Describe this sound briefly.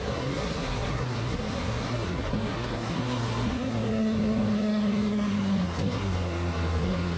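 Yamaha MT-09 three-cylinder motorcycle engine of a kartcross car, heard from inside the cockpit while racing on dirt.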